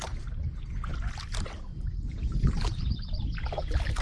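Kayak paddle strokes with a double-bladed paddle: the blades dip into calm water and drip, with a splash and trickle roughly every second and a bit, over a low steady rumble.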